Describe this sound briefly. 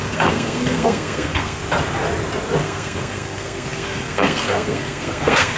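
Sheets of phyllo pastry and their plastic wrapping being handled: light rustling and crinkling with a few soft clicks and taps.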